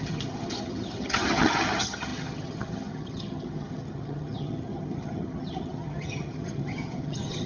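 Splashing and sloshing in shallow muddy rainwater as a young monkey moves through it, one brief burst about a second in. A few faint, short, high chirps follow later.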